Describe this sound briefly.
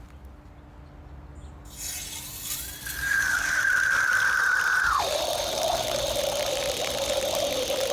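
Water coming on through a pipe riser fitted with a Dole 3/4 GPM flow control valve and pouring out of an open elbow onto the ground.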